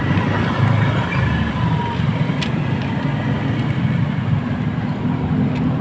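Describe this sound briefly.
Steady low rumble of motor traffic, with a few faint scattered clicks.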